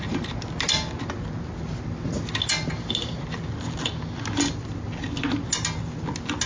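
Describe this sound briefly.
Irregular light clicks and small metallic taps of hands working inside a Honda Dax's headlight bucket, pulling the headlight bulb and fitting the speedometer cable.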